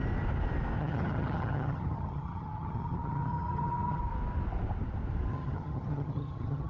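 Wind rushing over the microphone in paraglider flight: a steady, heavy rumble with a thin whistling tone that wavers slightly in pitch throughout.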